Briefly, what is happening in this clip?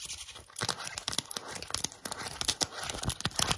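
Long acrylic fingernails tapping fast and scratching on phone cases: rapid trains of clicks in bursts separated by short pauses.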